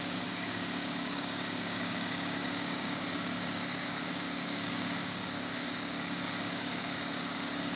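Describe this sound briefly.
Electric sewing machine doing embroidery, its motor running in a steady hum.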